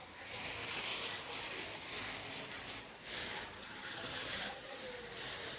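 Outdoor background noise: a high hiss that swells and fades several times.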